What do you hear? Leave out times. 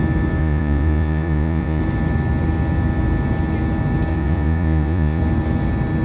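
Steady in-flight cabin noise of an Airbus A320: a loud, even drone of the engines and airflow, with a faint steady whine on top.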